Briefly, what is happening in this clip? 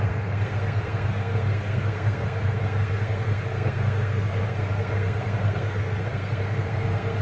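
Wooden spatula stirring greens in a steaming wok on a gas burner, over a steady low hum. There is one sharp clink of the pan late on.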